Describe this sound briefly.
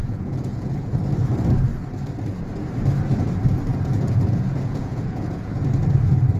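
Steady low rumble of a car driving on a wet road, heard from inside the cabin.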